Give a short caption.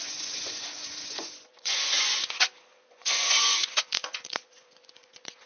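A cloth rubbing wax into bare MDF board: a steady, soft scrubbing with a few light knocks.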